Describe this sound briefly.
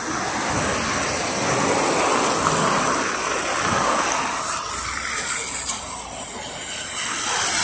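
Traffic passing on a wet road, the hiss of tyres through water and slush swelling and fading.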